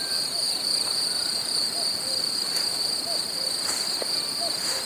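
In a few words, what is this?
cicada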